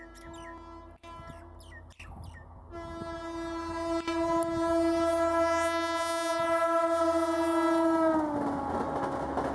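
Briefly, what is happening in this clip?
Air horn of a WAP-7 electric locomotive sounding one long blast as the express approaches at about 130 km/h, its pitch dropping as the locomotive passes.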